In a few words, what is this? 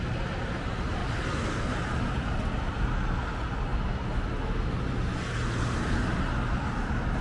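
road traffic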